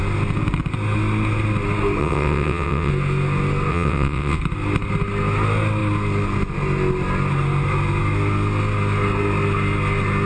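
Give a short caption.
Motorcycle engine heard from an onboard camera on the bike during a lap of a race track, revving up and dropping again and again through gear changes and corners, under heavy wind rush.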